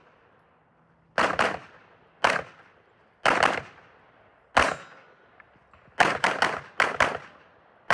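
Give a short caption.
Pistol-caliber carbine shots fired in quick pairs and short strings, about fifteen in all, each with a short echo.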